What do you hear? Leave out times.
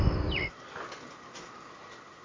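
Night-time outdoor ambience.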